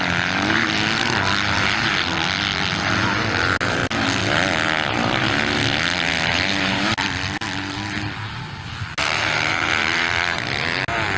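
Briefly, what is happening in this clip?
Motocross bike engines revving, their pitch repeatedly rising and falling as the riders work the throttle.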